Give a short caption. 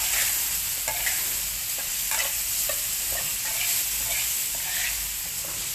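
Pork belly pieces sizzling in oil in a steel wok while a metal spatula scrapes and clinks against the pan in a stir-fry.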